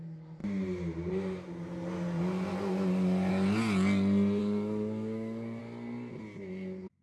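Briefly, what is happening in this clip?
Rally car engines at high revs on a closed stage: a Renault Clio rally car accelerates out of a hairpin, its engine note climbing, dropping and climbing again through the gears.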